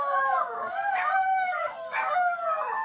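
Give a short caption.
A mother husky and her puppies howling together, several wavering howls overlapping.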